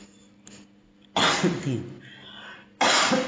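A man coughs twice, about a second in and again near the end, each a sharp burst that dies away quickly.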